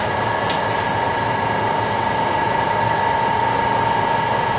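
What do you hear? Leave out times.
TOS R5 lathe running with a steady gear whine while a honing tool works in the oiled bore of a 100cc kart engine cylinder.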